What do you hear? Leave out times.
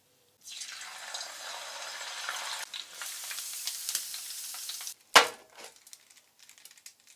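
Kitchenware and glassware sounds.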